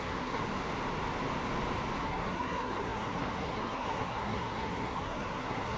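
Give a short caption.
Steady, continuous interior noise of a KiHa 40 diesel railcar.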